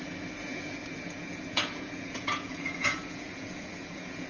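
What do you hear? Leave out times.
Hands kneading crumbled chhana (fresh cottage cheese) with spices in a pan, with many small clicks and clinks against the pan.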